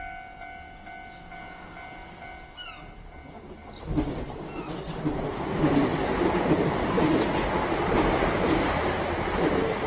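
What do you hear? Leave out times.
Birds chirp.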